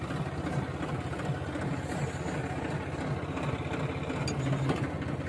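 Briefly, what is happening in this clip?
New Holland 3510 tractor's three-cylinder diesel engine idling steadily.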